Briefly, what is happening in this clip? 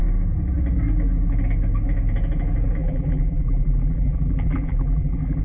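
A UTV engine running steadily as the vehicle is driven, its pitch shifting a few times.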